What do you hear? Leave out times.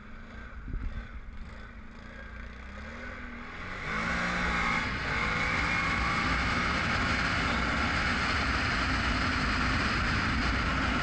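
Arctic Cat 1000 XT ATV's V-twin engine running under way with heavy wind rush on the microphone.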